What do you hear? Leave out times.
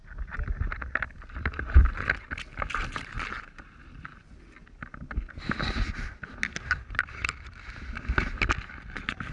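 Leaves and branches brushing and scraping against a body-worn camera and the wearer's clothing while pushing through dense undergrowth. Irregular rustling and crackling with dull thumps from footsteps and handling.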